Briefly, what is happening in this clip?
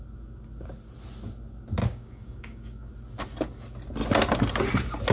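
A foil-lined coffee bean bag being crinkled, rustled and torn open by hand, in irregular bouts with a few short, sharp rips. A steady low hum runs underneath.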